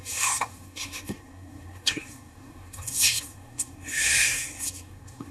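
Soft rubbing and rustling of fabric as plush toys and clothing are handled close to the microphone, in several short brushes; the loudest come a little past three seconds in and again about four seconds in.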